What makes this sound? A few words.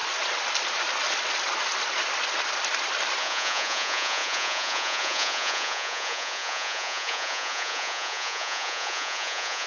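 stream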